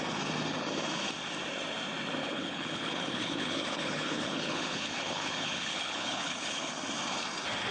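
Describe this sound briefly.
Mi-24 helicopters flying over, a loud steady drone of rotors and turbine engines.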